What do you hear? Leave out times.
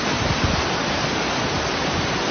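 Snowmelt river rushing over rapids and a small waterfall: a loud, steady sound of white water.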